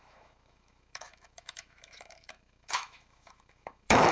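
Light metallic clicks and knocks of a shotgun being handled, a sharp knock near three seconds in, then one loud shotgun blast about four seconds in that dies away over half a second.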